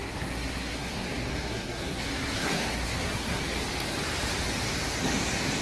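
Wind on an open ship's deck rushing over the phone's microphone: a steady noise that grows brighter and hissier about two and a half seconds in.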